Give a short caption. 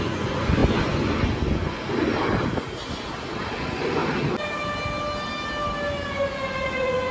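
Jet airliner engines during takeoff: a rough, wavering roar.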